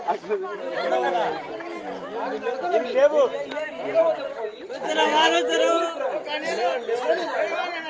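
Several voices talking over one another.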